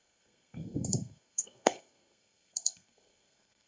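Computer mouse clicking: a few short, sharp clicks, a pair about a second in, another just before two seconds and a quick double click near three seconds, with a faint low thump under the first pair.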